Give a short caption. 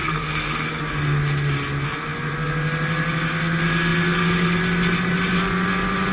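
Snowmobile engine running steadily at cruising speed.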